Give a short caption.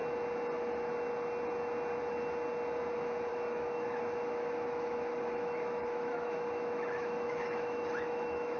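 A steady, unchanging hum of several held tones over an even hiss.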